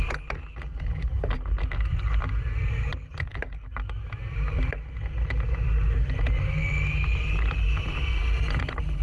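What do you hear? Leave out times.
Electric Traxxas Stampede 2WD RC monster truck driving on asphalt. The motor and gears whine, rising and falling in pitch as the throttle is worked. Under it runs a heavy low rumble from the tyres and chassis, with frequent small clicks and knocks.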